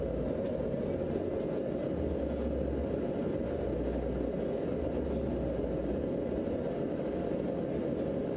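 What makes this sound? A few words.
power hammer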